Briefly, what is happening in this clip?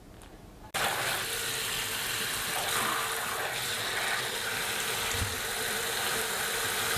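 Tap water running hard into a metal basin of salted winter cabbage, with gloved hands swishing the leaves as they are rinsed.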